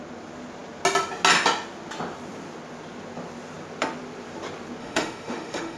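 Steel plate and spoon clanking against a nonstick frying pan as pre-fried okra is tipped into the masala: two loud ringing clanks about a second in. After that the steel spoon stirs, knocking lightly against the pan a few more times.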